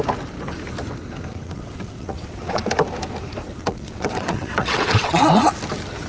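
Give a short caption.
Gill net being hauled by hand over the side of a wooden boat: water splashing and dripping off the mesh, with irregular knocks and clicks as net and floats come aboard, over a steady low hum.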